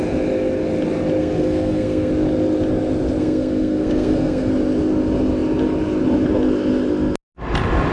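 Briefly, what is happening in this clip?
Fishing boat's engine running steadily under wind and water noise, with a low drone of several held tones.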